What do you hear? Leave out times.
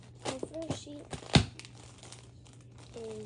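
Plastic bags and clothes crinkling and rustling as they are handled and packed. Two sharp knocks stand out.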